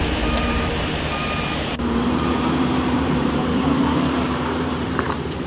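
Construction machinery running, with two short beeps of a reversing alarm about a second in, then the steady engine hum of a Bobcat skid-steer loader.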